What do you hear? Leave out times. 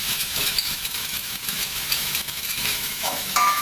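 Chopped long beans and boiled eggplant sizzling in hot oil in a metal wok, stirred and scraped with a metal spatula, with scattered clinks and scrapes of the spatula against the pan.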